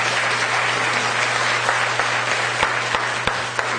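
Audience applauding, a dense steady clapping that thins near the end, where single claps stand out.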